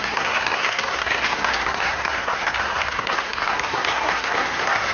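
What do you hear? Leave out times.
Sustained applause from a theatre audience and the cast on stage: many hands clapping in a dense, steady patter.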